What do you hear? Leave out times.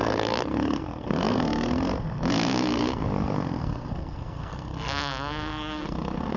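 Motocross dirt bike engine under hard riding, its pitch rising and falling several times as the throttle is opened and closed, with wind rumble on the microphone.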